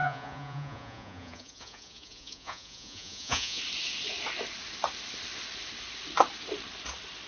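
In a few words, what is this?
cat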